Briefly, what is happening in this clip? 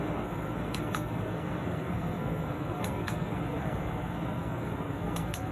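Orison low-profile bladeless ceiling fan running with a steady airy whir and a low hum, with scattered light clicks and a quick run of clicks late on.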